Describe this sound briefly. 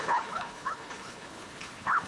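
Dogs barking in short groups.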